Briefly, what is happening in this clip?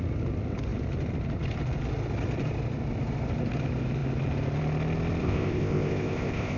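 Dual-sport motorcycle engine running at riding speed on a loose gravel track.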